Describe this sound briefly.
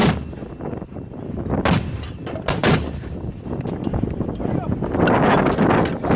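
M252 81mm mortars firing.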